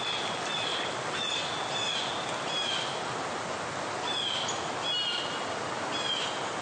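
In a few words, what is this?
bird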